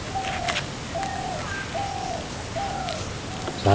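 A bird calling: a short, slightly falling note repeated about every half second. Near the very end a man's voice breaks in loudly.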